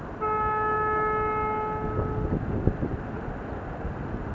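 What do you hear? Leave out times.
City street traffic heard through a small spy camera's built-in microphone: a steady rush of passing vehicles.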